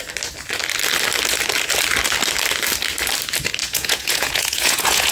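Small clear plastic zip-lock bag crinkling as it is handled and pulled open, a dense, continuous run of small crackles.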